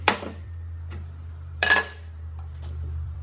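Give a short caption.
A stainless steel exhaust tip is wiped down with an acetone-soaked shop towel.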